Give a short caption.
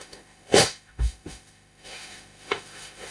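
Handling noise: scattered small clicks and knocks with short spells of rustling.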